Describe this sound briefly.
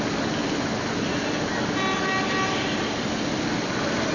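EP07 electric locomotive hauling a train of passenger coaches as it pulls out: a steady rumble and clatter of wheels on rails.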